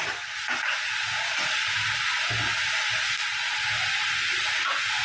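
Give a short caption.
Ground green masala paste sizzling in hot oil in a kadai, roasting until the oil separates.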